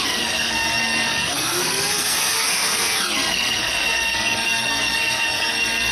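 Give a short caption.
Small bench motor spinning a Jeep Grand Cherokee WJ alternator with a steady whine whose pitch drops and rises again several times as the jumper wire is touched on and off the alternator's field pin. The alternator's generating load comes and goes on the motor.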